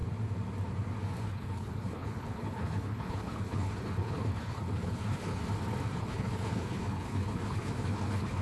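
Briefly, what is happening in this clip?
Steady low rumble of a car driving along a concrete highway, engine and tyre noise heard from inside the cabin.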